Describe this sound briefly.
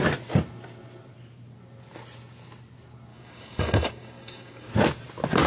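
Cardboard card-game box handled on a tabletop: a few short thumps and knocks as it is tipped up and set back down.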